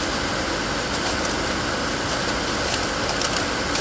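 A car's air conditioning blowing steadily over the idling engine, heard from inside the cabin, with a few faint crinkles of a paper fry bag.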